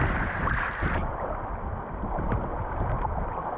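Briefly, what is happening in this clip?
Water rushing and splashing along the hull of a Hobie Tandem Island sail-kayak moving fast through choppy sea, with wind rumbling on the microphone.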